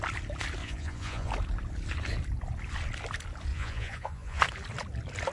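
Irregular small splashes and sloshing in shallow muddy rainwater on a flooded dirt track, over a low steady rumble.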